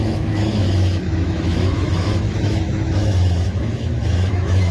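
Loud, steady engine noise from the racing vehicles on a banger racing track, the pitch wavering slightly as they rev.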